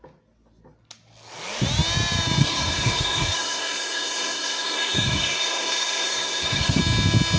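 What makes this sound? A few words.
oscillating multi-tool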